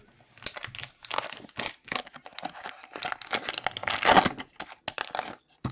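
Hard plastic graded trading-card cases being handled: an irregular run of crinkling rustles and light clacks, loudest about four and a half seconds in.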